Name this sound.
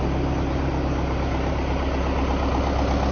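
engine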